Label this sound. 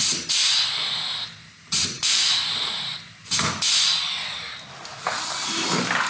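power drill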